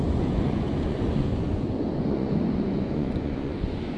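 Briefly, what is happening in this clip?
Ocean surf breaking on a sandy beach, a steady rushing wash, with wind buffeting the microphone.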